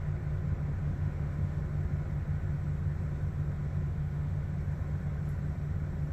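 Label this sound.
ship engine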